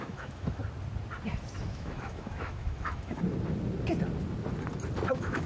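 A dog whimpering and giving short yips, mixed with scuffing footsteps on dry dirt; the sharpest yip comes about four and a half seconds in.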